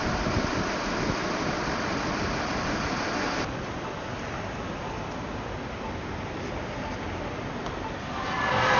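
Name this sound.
siren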